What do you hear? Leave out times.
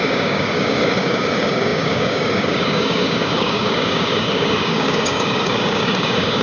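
Handheld gas torch flame burning with a steady rushing sound while it heats small steel parts red-hot.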